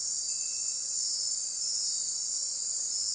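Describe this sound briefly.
Night chorus of crickets and katydids trilling steadily in tropical forest. A higher, pulsing trill stops and starts several times over it.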